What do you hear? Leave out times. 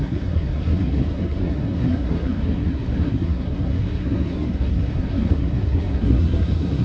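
Osaka Monorail 2000 series train running along its track: a steady low rumble of rubber tyres on the concrete guideway beam.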